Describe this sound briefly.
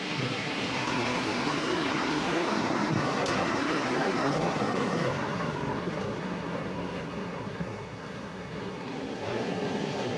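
Sea surf washing onto a beach, swelling and fading several times as the waves break.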